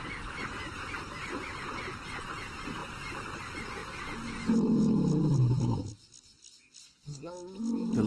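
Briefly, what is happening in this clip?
River rapids rushing steadily.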